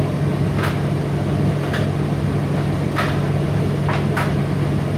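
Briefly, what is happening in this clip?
Indesit IDC8T3 condenser tumble dryer running mid-cycle: a steady low motor and fan hum. Irregular light clicks and knocks come through it, typical of the load tumbling in the turning drum.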